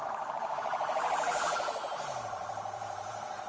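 Police vehicle siren with a rapidly pulsing tone that grows louder, peaks, then fades from about one and a half seconds in as the vehicle passes. A vehicle engine passes close by, its pitch dropping about one and a half seconds in.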